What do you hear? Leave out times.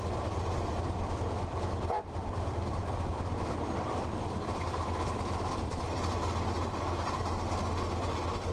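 Steady running noise of a moving train, a deep rumble with wheel and rail noise, heard from the front of a locomotive coupled behind the tender of NZR Ab class steam locomotive 608.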